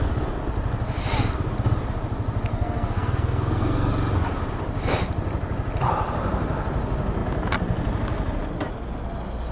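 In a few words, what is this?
motorcycle engine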